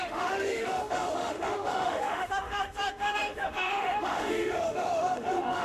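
Crowd of protesters shouting slogans, many voices overlapping, loud and continuous.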